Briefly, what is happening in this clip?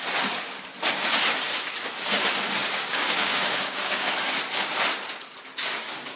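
Crumpled brown kraft paper crinkling and rustling in irregular bursts as kittens pounce on it and burrow through it, with a brief lull late on.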